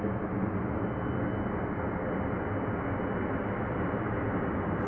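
Small gas turbine of a radio-controlled sport jet running steadily, a constant rushing roar with a faint thin whine above it.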